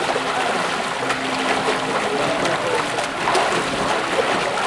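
Steady rush of water from a counter-current swim jet, broken by irregular splashes as a swimmer strokes against the flow.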